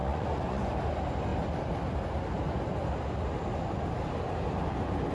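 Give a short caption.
A train running past with a loud, steady rolling noise.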